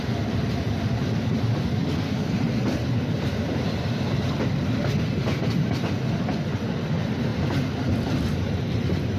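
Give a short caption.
Passenger train running on the rails, heard from a carriage window: a steady low rumble of wheels and running gear.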